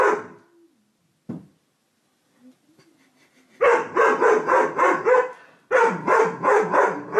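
Doberman barking: three quick barks at the start, then after a pause of about three seconds, rapid runs of short barks, roughly four a second, with brief breaks between runs.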